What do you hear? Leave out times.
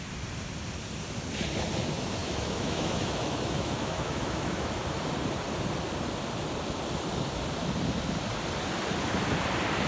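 Ocean surf breaking and washing up the beach in a continuous rush of noise.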